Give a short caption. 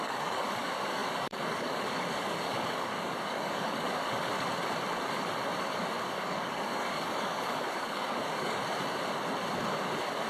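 A fast river rushing over a shallow rapid: steady white-water noise with no let-up.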